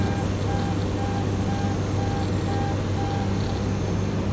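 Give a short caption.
Komatsu PC200 excavator's diesel engine running steadily.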